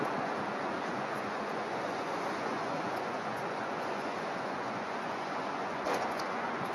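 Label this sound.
wind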